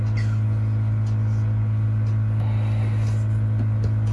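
Loud, steady low electrical mains hum, with a few faint clicks of handling.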